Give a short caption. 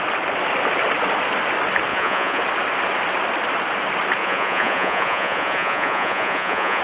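River water rushing steadily over shallow riffles, an even, continuous rush.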